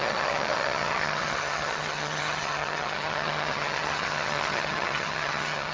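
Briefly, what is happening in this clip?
Scania K230UB bus's five-cylinder diesel engine and running noise heard from inside the passenger cabin as the bus drives.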